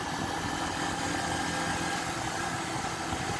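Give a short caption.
Motor vehicle engine running at road speed, heard from on board along with road and wind noise.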